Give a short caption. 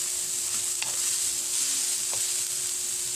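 Sliced cabbage, carrot and jicama sizzling in a hot pan as they are stir-fried, with a utensil stirring through them; a steady hiss.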